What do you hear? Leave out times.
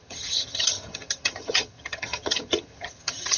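A sheet of origami colored paper being folded in half and creased by hand.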